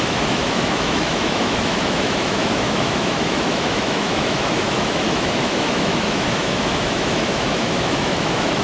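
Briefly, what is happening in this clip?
Steady rush of white water pouring over a river weir and churning through the weir pool.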